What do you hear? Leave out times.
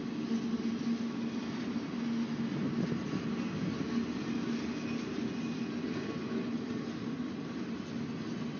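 Freight cars of a long train rolling steadily past on the rails: a continuous rumble of steel wheels with a low hum and scattered light clicks.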